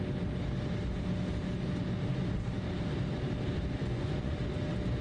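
Steady cabin noise inside an Embraer E170 jet taxiing after landing: a low, even rumble from the airframe and engines at taxi power, with a faint steady whine.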